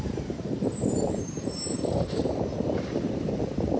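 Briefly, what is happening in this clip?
A heavy truck running and moving past, with wind buffeting the microphone.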